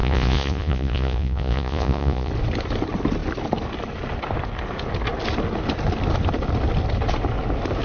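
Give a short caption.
Mountain bike riding fast down a rough trail: wind buffeting the microphone with a steady low rumble, over tyre noise on the dirt and frequent clicks and knocks from the bike.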